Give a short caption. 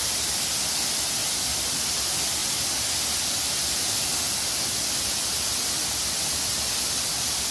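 Waterfall pouring into its pool: a steady, unbroken rush of falling water.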